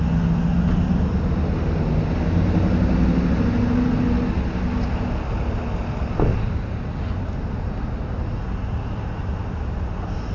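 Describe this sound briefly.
Motorcycle engine running at low speed in traffic with wind rumble on the helmet microphone.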